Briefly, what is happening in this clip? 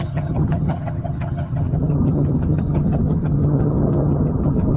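Romney, Hythe & Dymchurch Railway No. 8 Hurricane, a 15-inch gauge steam locomotive, working its train: quick, evenly spaced exhaust beats.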